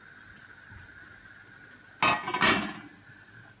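A plate being handled, with two sharp clinks about half a second apart a little past halfway.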